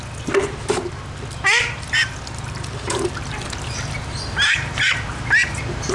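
Young domestic duck quacking again and again, about ten short calls, while it is held and washed, over a steady low hum.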